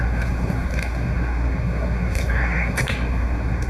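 A man chewing a mouthful of soft banana quietly, with a short sharp click about three seconds in.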